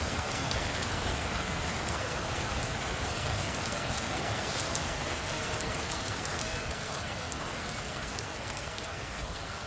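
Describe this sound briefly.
Steady rain falling, with scattered single drops ticking sharply close by.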